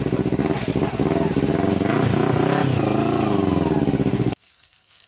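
Sport motorcycle engine revving hard as the bike pulls away, its pitch rising and falling several times. The sound cuts off abruptly near the end.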